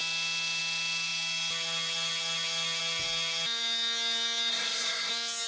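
Ryobi oscillating multi-tool with a P240 detail-sanding pad running against the steel handle of a nutcracker: a steady buzzing hum with sanding hiss. Its pitch steps up a little over halfway through.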